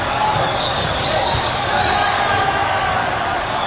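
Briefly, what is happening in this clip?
Steady babble of many voices in a large echoing sports hall, with volleyballs being struck and bouncing as scattered sharp knocks.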